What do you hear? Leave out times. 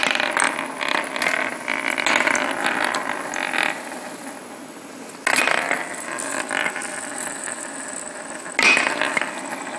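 Small white spinning tops spinning and rattling on a plywood board.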